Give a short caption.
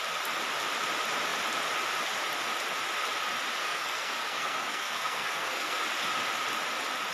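Steady rain falling, an even hiss with no breaks, with a thin steady high-pitched tone running under it.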